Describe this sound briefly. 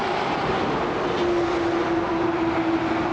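Motorway traffic seen from above: lorries and cars passing, a steady rush of tyre and engine noise.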